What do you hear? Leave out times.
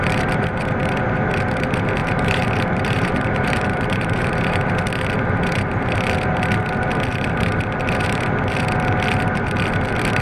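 Class 750 'brejlovec' diesel-electric locomotive running steadily under load as heard in its cab, with a steady whine held on several pitches over the noise of the train rolling.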